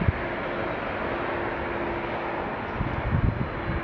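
Jet airliner engines running with a steady roar, a faint steady tone under the noise, and irregular low rumbles.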